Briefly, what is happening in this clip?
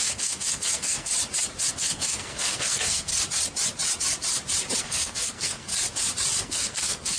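Hand sanding a dark-stained wooden table frame's curved leg.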